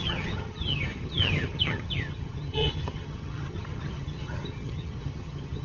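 A bird singing a quick run of about five clear whistled notes, each sliding down in pitch. A single short, sharp squeak follows about two and a half seconds in, and there is a low rumble at the very start.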